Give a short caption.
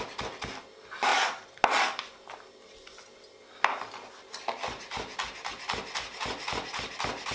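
Chef's knife cutting turnip slices into julienne on a plastic cutting board: quick, even knocks of the blade on the board in two runs.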